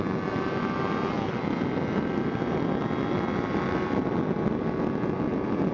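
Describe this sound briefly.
A small Kawasaki Ninja's parallel-twin engine pulling hard at high revs on a top-speed run, its pitch climbing slowly as speed builds, under heavy wind rush.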